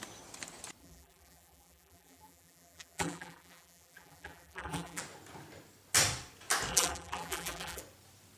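A wooden front door being unlocked and opened from outside: a run of sharp clicks and knocks from the lock and latch, loudest about six seconds in, in a quiet room.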